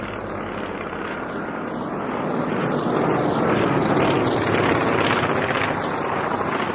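Four Polikarpov I-16 fighters flying past in formation, their nine-cylinder air-cooled Shvetsov radial engines running together. The sound swells to its loudest about halfway through and eases off as they pass.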